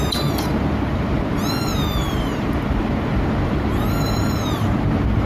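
A young kitten meowing three times: short, high-pitched calls that rise and fall in pitch, about two seconds apart, the first one faint. A steady low rumble runs underneath.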